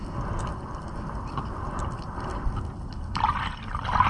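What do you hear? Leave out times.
Underwater water noise heard through a spearfishing camera.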